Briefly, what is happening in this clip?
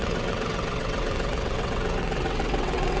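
Tractor diesel engine running steadily close by, pulling a mounted Lemken hydraulic reversible plough through the soil.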